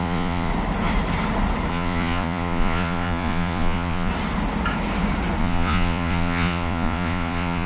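PKP Cargo electric freight locomotive moving slowly past, giving a steady low hum and rumble, with two short faint squeaks about four and a half and five and a half seconds in.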